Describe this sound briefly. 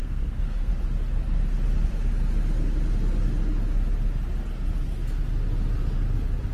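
Steady low rumble of a ferry's engines, even in level throughout.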